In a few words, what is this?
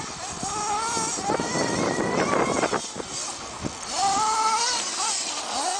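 RC truck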